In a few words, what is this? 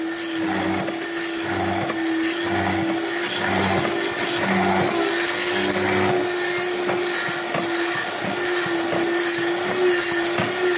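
mortiser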